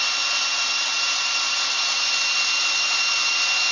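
Cordless drill running steadily at high speed, spinning a wire chamber brush on a cleaning rod inside an AR-15 barrel's chamber to scrub out fouling. A steady whine over an even hiss.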